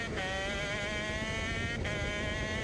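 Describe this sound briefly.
Two-stroke 125 cc KZ shifter-kart engine (Modena Engines) running at high revs on track.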